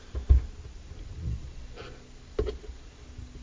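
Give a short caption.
Hands working the plastic dome-light housing back into its place in the car's headliner.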